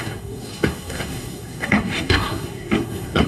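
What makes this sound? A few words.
scooter exhaust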